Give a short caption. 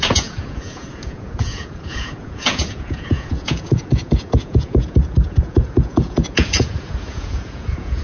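A wooden rolling pin knocking and rolling on a wooden board as thin flatbread dough is rolled out, with scattered sharp knocks and clicks.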